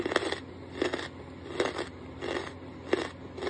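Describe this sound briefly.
Close-miked biting and chewing of a block of charcoal.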